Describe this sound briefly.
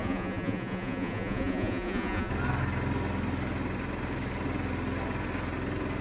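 A small engine running steadily with a low, even hum, under faint background voices.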